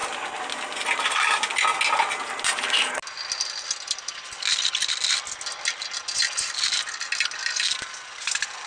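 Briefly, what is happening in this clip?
Metal clinks and rattles as the bandsaw's steel base-cabinet access cover and its fasteners are handled and worked loose.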